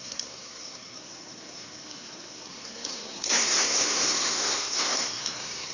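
Water spray from a garden-hose spray gun rinsing the soap off a pickup truck's door and window. It hisses on the panels and glass from about three seconds in for nearly two seconds, starting sharply, over a faint low steady hum.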